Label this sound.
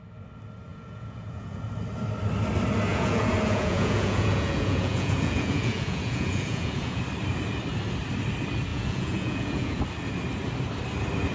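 freight train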